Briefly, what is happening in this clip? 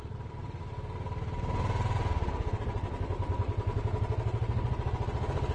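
Motorcycle engine running under way.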